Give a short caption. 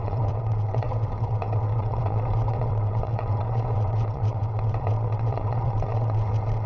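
Steady wind and road noise from a bicycle riding along a paved road, picked up by a handlebar-mounted GoPro Hero 4 in its housing, with a deep steady hum and scattered small knocks and rattles from bumps.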